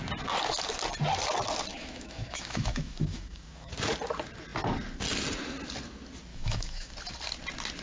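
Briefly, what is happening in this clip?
A sealed baseball card hobby box being torn open by hand: wrapping and cardboard tearing.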